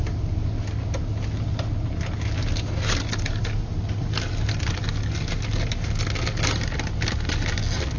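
Steady low drone of the ship's machinery, with irregular clicks and crackles over it that grow thicker about three seconds in.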